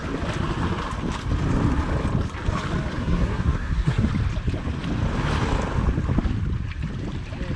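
Wind rumbling on the microphone over sea waves washing around a small outrigger fishing boat.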